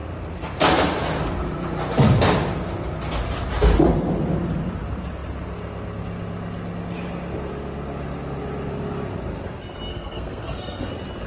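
Loud metal bangs and clanks, four in the first four seconds, ringing briefly in a steel shipping container as a briquette extruder is loaded, over the steady low rumble of an idling diesel engine.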